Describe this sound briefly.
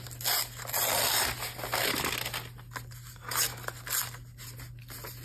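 Paper envelope being torn by hand.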